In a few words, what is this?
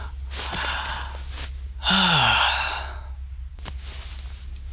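sigh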